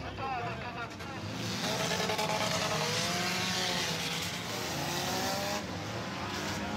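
Engines of a pack of cars racing around a wet track, their pitches rising and falling as they pass. A louder rush of passing cars swells from about one and a half seconds in and eases off about four seconds later.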